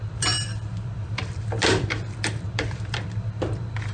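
Hands rubbing ghee onto a yeast dough and patting it in a plastic bowl: a handful of irregular soft slaps and knocks, the loudest about one and a half seconds in.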